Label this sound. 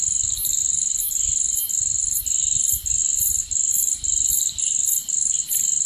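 crickets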